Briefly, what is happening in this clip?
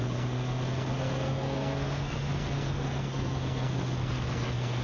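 1996 Acura Integra sedan's four-cylinder engine, breathing through a cold air intake and 2.5-inch exhaust, running at a steady drone that climbs slowly in pitch, with brief rising revs a few times. Heavy wind and road noise from the moving car runs under it.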